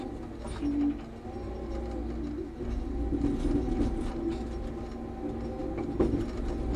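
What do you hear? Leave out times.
Cat D6K crawler dozer heard from inside its cab: the diesel engine runs steadily under load with a whine, and the steel tracks clatter and clank over frozen ground, with sharp clanks now and then.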